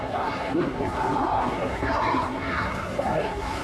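Children's voices chattering and calling out, with no clear words, in short rising and falling snatches.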